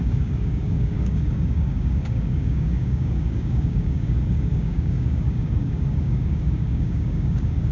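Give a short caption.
Steady low cabin rumble of an Airbus A320-232 in flight, heard from a window seat over the wing: its IAE V2500 engines and the airflow over the fuselage.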